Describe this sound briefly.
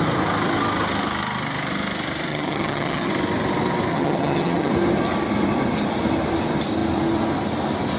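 Heritage electric tram running along street rails, steel wheels on the track with a steady running noise and faint squeal, loudest as it passes close.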